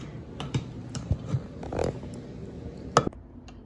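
Manual hand-held can opener clicking and ticking irregularly as it is worked around the rim of a tin can, with one sharper click near the end.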